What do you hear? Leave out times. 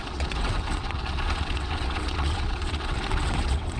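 Wind buffeting the microphone of a camera on a moving bicycle, a heavy low rumble with steady rushing noise.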